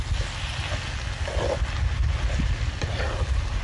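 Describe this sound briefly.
Spoon stirring fava beans as they cook in a clay tagine over a wood fire: soft stirring and sizzling with a few sharp clicks, over a steady low rumble.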